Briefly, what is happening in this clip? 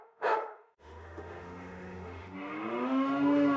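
A string of farm-animal calls.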